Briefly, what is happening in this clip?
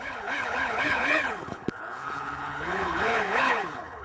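Electric motor and propeller of a home-made Su-27-style foam RC plane whining.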